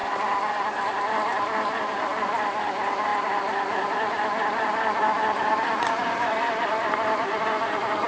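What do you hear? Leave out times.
Traxxas TRX-4 RC crawler's electric motor and geared drivetrain whining as it crawls slowly over rock, the pitch wavering up and down.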